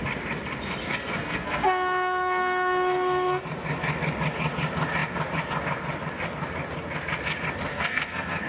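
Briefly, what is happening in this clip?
WDM-3A diesel locomotive accelerating hard with a passenger train, its 16-cylinder ALCo engine chugging while the coaches clatter over the rail joints.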